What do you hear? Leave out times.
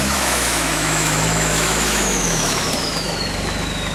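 Modified off-road 4x4 truck engine revving up and down again and again as it works over rough trail.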